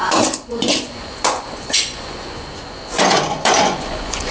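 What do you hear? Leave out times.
A spoon clinking, knocking and scraping against a cooking pot in quick, irregular strokes as the cooked vegetable curry is spooned out into a serving dish.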